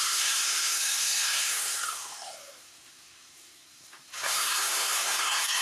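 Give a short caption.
Handheld electric power tool working the edge of a wooden mantle to a scribed line. It runs in bursts, and each time it is switched off the motor's pitch falls as it spins down, with short quiet gaps between.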